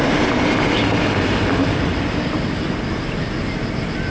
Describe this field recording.
Birds singing, Traffic Sound, Small village, In the side of the road, Zoom H2n MS+XY